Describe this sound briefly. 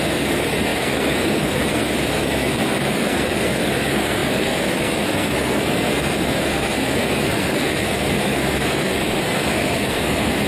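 de Havilland Tiger Moth biplane in aerobatic flight, heard from a wing-mounted camera.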